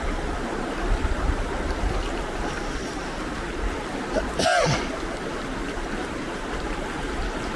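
Steady rushing of flowing river water, the Gallatin River. About four seconds in, a person makes one short voiced sound, like a throat-clear.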